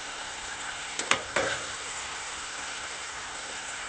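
Chicken curry sizzling steadily in a pan on the stove, with three quick clinks of metal utensils against a steel bowl about a second in.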